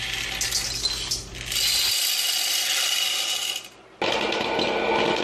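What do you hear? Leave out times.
Popcorn popping in a popper.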